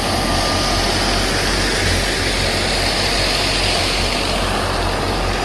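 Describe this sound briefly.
Wheat thresher driven off the PTO of a Ghazi tractor, running steadily under load while sheaves are fed in: the tractor's diesel engine hums low and constant under the threshing drum and fan's continuous rushing noise.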